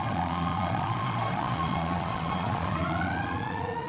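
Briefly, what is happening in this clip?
Seagrave fire engine responding.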